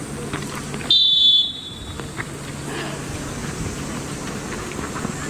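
Referee's whistle: one short, shrill blast of about half a second, signalling play to restart.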